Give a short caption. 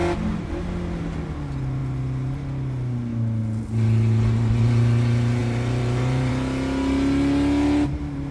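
Spec Racer Ford Gen2's Ford 2.0-litre Zetec four-cylinder engine heard from the cockpit at racing speed.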